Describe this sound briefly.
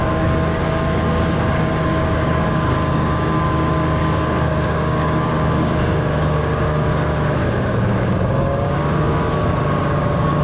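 1978 John Deere Liquifire snowmobile's two-stroke engine running steadily at trail speed.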